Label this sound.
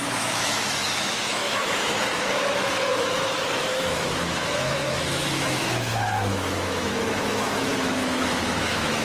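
race truck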